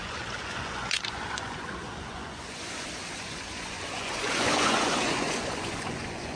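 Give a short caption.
Sea waves washing in over a pebble beach, the surf swelling and easing several times.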